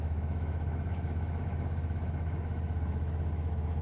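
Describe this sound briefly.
A golf cart's small engine running steadily as the cart rolls along, a constant low drone.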